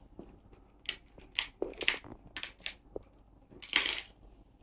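A dog chewing a dried rabbit ear treat: irregular crisp crunches about every half second, the loudest about four seconds in.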